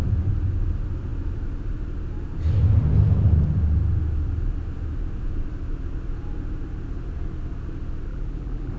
SBG, Puigneró, antigua fábrica - Sótano, depósitos
Ambiente en el sótano de la fábrica, en una zona ahora desocupada, donde aún se encuentran los depósitos de combustible y productos químicos utilizados por la antigua fábrica Puigneró.